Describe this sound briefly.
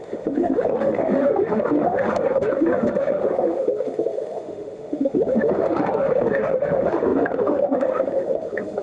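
A scuba diver's regulator breathing.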